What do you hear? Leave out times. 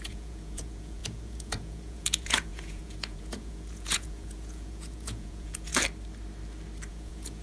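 Scattered sharp clicks, crackles and soft sticky pops as slime is handled: plastic slime containers being picked up and tipped, and slime pieces dropped into a glass tray. A faint steady hum lies underneath.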